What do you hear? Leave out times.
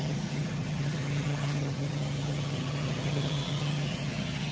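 Heavy diesel engine running steadily at constant speed, an even low drone, as concrete is pumped through the hose.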